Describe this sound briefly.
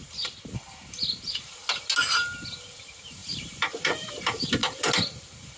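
Scattered clicks and knocks of hand tools and hose fittings being handled while coolant hoses are reconnected in an engine bay.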